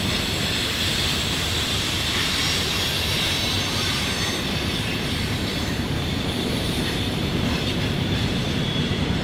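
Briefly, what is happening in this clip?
Canadian Pacific freight train of covered grain hopper cars rolling through a curve.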